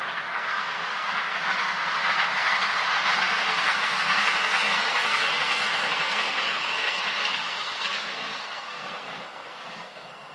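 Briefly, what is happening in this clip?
E751-series electric multiple-unit express train passing.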